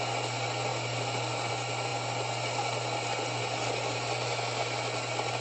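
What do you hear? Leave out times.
Rancilio Rocky burr grinder running, its motor giving a steady low hum.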